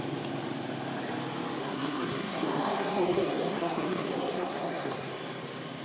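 A motor engine running with a steady hum, growing louder about two and a half seconds in and then fading away, as a vehicle passing by would.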